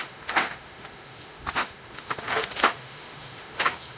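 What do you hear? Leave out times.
Plastic garbage bags full of recyclables rustling and crinkling in short irregular bursts as they are lifted and pushed into a car's back seat.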